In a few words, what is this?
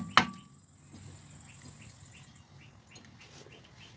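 wheel hub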